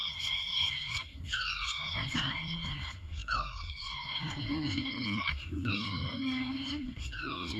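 African wild dogs giving high-pitched whining calls, each dropping in pitch and then holding, repeated about once a second and faint with distance. Lower, drawn-out moaning calls join about halfway through.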